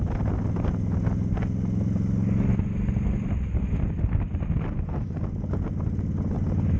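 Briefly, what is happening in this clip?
Cruiser motorcycle engine running steadily at road speed, heard from the rider's seat.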